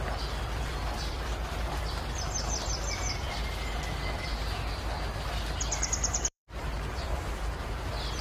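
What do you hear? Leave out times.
Steady hiss of falling rain with birds calling over it.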